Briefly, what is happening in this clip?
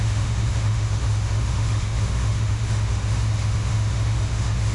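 Small-block Chevy V8 in a 1969 Chevelle idling steadily.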